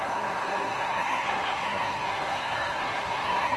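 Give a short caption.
Electric heat gun running steadily, blowing hot air onto a shell cup to soften it for shaping: an even rush of air with a thin steady whine.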